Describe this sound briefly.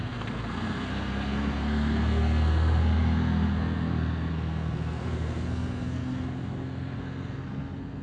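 Classic cars driving past one after another, engines accelerating, the engine note rising and falling and the sound swelling and fading as each car goes by.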